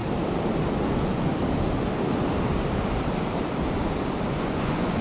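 Steady rush of sea surf breaking and washing on a beach, heard from among the waves, with wind rumbling on the microphone.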